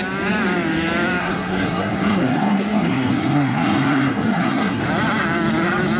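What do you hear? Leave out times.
Several motocross dirt bike engines revving, their pitch rising and falling over and over as the riders open and close the throttle and shift gears around the track.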